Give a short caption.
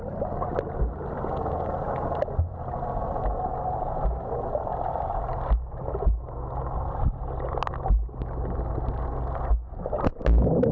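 Underwater sound of swimmers kicking in the water.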